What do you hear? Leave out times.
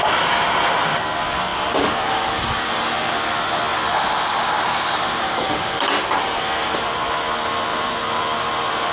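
Aerosol can sprayed through a straw nozzle.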